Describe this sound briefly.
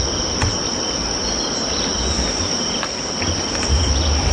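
Steady, high-pitched chorus of insects, an unbroken trilling drone.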